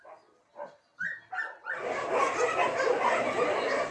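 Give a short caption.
Puppies yipping.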